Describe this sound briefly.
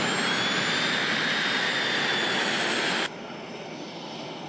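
Jet engine whining at taxi power.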